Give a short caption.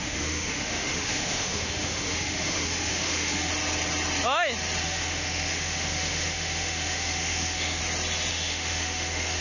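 Diesel engine of a JCB JS215LC tracked excavator running steadily, a continuous heavy hum.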